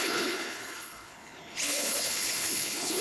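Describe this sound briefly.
Handheld power drill boring into a wall, run in three long bursts with short pauses between.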